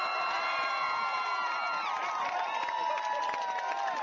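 Stadium crowd cheering a touchdown, with many long, overlapping held yells and shouts that ease off a little about halfway through.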